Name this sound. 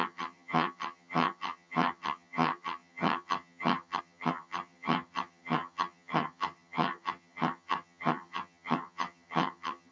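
Stirling engine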